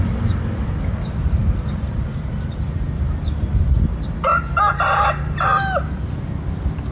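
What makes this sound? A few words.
rooster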